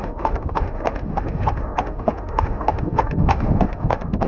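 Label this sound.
horse hooves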